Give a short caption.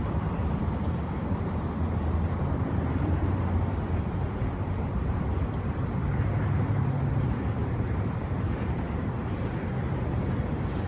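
Steady road traffic noise, a continuous low hum with no distinct events.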